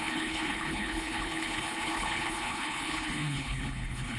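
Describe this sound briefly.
Spec Racer Ford's four-cylinder engine heard from the cockpit while racing: held at steady high revs.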